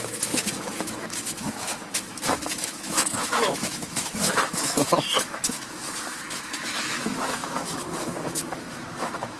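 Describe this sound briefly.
Goats' hooves scuffing and clicking on snow-covered, frozen ground as the goats forage, a dense, uneven run of crunches and clicks.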